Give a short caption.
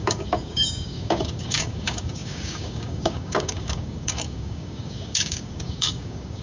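Screwdriver working a metal hose clamp on a turbocharger hose: irregular sharp metallic clicks and taps, over a steady low hum.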